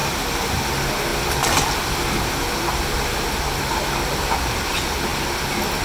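Steady outdoor background noise with a low hum, and one sharp knock from the hockey play, stick or ball, about one and a half seconds in.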